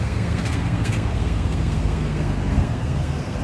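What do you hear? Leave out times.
City street traffic: motor scooters and cars passing close by, with a steady low engine rumble.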